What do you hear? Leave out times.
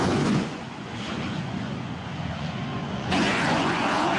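Shock Wave jet truck's three jet engines, mixed with an aerobatic biplane's engine at full power. The noise is loud and crackling.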